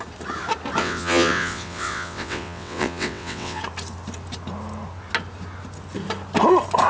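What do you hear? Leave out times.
Pliers working at the cotter pin in a John Deere 2720 tractor's seat hinge.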